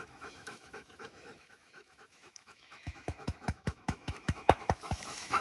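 Redbone coonhound panting rapidly with its mouth open, faint at first and growing louder and quicker from about halfway through.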